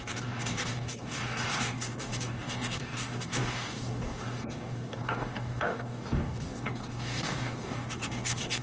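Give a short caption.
Alcohol marker nibs rubbing across paper in short, repeated colouring strokes, faint.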